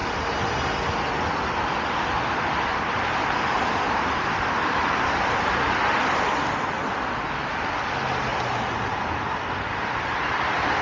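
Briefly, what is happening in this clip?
Road traffic passing on a multi-lane street: car and van engines with tyre noise.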